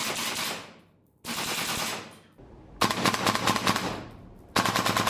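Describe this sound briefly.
PTS Mega Arms MKM AR15 gas blowback airsoft rifle firing, mostly short full-auto bursts of rapid shots with brief pauses between them, plus a few single shots. Steel targets ring after some hits.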